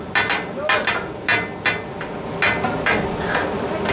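Metal spatulas clanking against a large iron tawa griddle: about six sharp, ringing strikes at irregular intervals over the hiss of food steaming on the hot griddle.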